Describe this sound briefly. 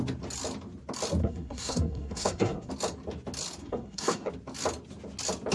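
Hand ratchet wrench clicking in quick, repeated strokes as a bolt on a suspension brace bar's mount is run down.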